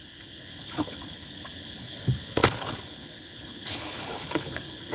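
Half a dozen scattered knocks and thumps as fish and baskets are handled on the boat, the loudest about halfway through, over a steady high chirring of insects.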